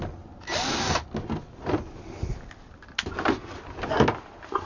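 A power drill/driver runs in one short burst about half a second in, backing out a screw in a fibreglass overhead panel. Scattered knocks and clicks follow as the loosened panel is handled and pulled down by hand.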